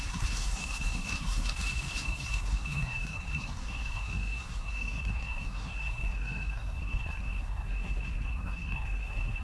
Stadtgarten, Köln - evening ambience, crickets, train
Köln Stadtgarten, place revisited a year later, attracted by the gentle sound of the crickets, further: a rain, bicycles, pedestrians, traffic
(Sony PCM D50, Primo EM172)